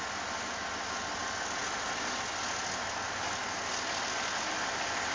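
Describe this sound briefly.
Diesel freight locomotive running as it approaches and passes close by.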